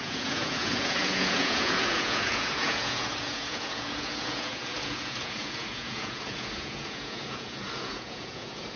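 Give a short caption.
H0-scale AVE 103 model train running around an oval layout.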